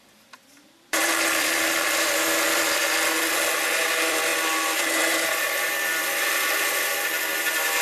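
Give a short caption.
Drill press running with a cherry-wood block spinning in its chuck and a rasp held against it: a steady rasping scrape of wood over the motor's hum, as the block is turned round by hand.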